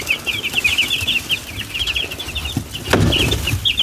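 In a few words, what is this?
chicks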